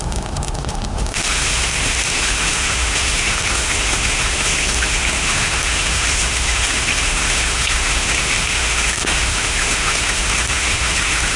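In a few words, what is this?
stream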